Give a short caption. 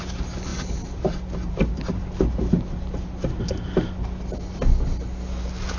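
Hand tools and a 2007 Acura brake caliper being worked loose and lifted off the rotor.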